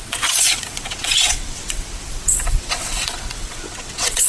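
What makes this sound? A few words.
musket ramrod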